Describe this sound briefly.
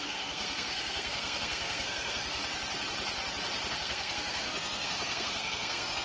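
Engine-driven portable bandsaw sawmill running steadily as the blade cuts through waru wood. Even mechanical noise throughout, with the engine's regular firing pulses showing more plainly in the latter half.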